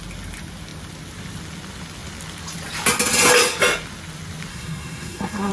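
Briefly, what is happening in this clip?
Noodles frying quietly in a non-stick wok.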